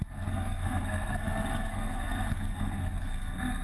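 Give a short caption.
BMW K75's three-cylinder engine running under way, its pitch rising and falling several times with the throttle through the bends, over a heavy steady rumble of wind on the microphone.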